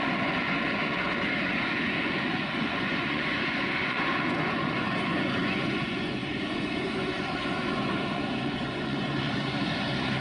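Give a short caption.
Road traffic passing close: car and van engines and tyres.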